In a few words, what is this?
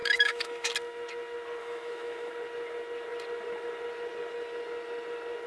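hum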